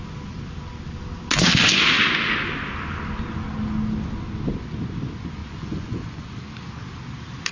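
Suppressed AR-15 in .223 Wylde firing a single shot, the report followed by a long echo fading over about a second and a half. A short sharp click near the end.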